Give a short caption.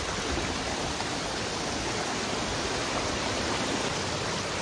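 Steady rushing of a small rocky gorge stream running over stones.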